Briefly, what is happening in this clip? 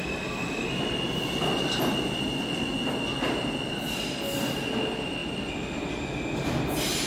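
R160 subway train pulling out of the station and rolling away down the tunnel: a steady rumble with a sustained high wheel squeal and several sharp clicks as the wheels pass over rail joints.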